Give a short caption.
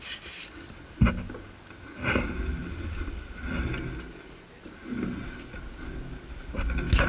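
Action-camera handling noise.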